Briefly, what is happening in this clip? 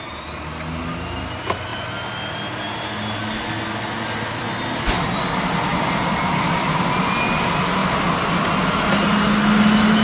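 Pilatus Porter's turboprop engine starting.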